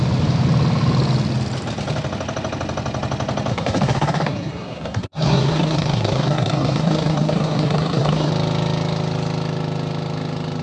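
Small wooden motorboat's engine running loud and steady, with a fast pulsing beat in the first half; the sound breaks off for an instant about halfway, then goes on as a steady drone.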